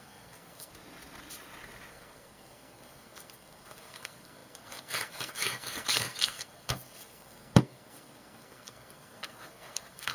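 Handling of cardstock at a craft table: a stretch of scratchy rubbing and rustling, then two sharp knocks about a second apart, the second the loudest.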